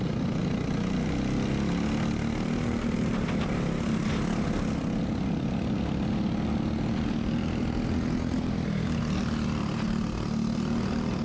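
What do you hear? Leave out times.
Briggs & Stratton LO206 single-cylinder four-stroke kart engines running close together at low speed, heard from on board a kart.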